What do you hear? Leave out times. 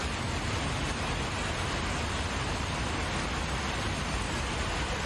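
Heavy rain pouring down in a loud, steady hiss.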